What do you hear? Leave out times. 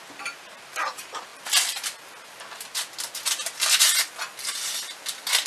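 Kitchen clatter of dishes and cutlery being handled, with sharp, irregular clinks of a bowl and spoon scattered throughout.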